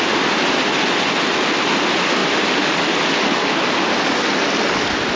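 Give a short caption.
River water rushing steadily over rock ledges and small rapids: an even, unbroken rush.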